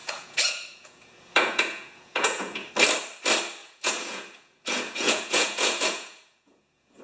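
Ratchet wrench driving a socket on an extension onto a lawn mower's wheel bolt: a series of short ratcheting clicks and clanks, about ten strokes, stopping about a second before the end.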